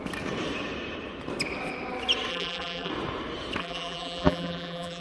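Tennis balls struck softly by rackets and bouncing on an indoor court in a short rally, a sharp knock about every 0.7 s, echoing in the hall.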